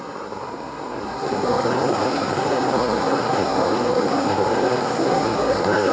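Steady room background noise, a hiss-like rumble that swells about a second in and then holds level.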